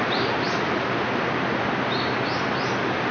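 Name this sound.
cruise ship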